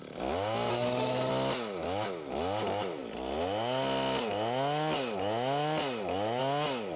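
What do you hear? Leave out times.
Two-stroke chainsaw bucking a wind-thrown log with a bottom bind.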